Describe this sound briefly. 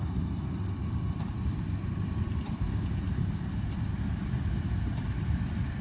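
Tractors pulling Krone big square balers through straw swaths: diesel engines running steadily under load together with the balers' machinery, a dense steady rumble.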